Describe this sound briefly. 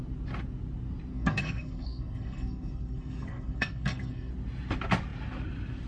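Clinks and knocks of kitchen utensils and containers being handled at the stove, scattered irregularly over a steady low hum.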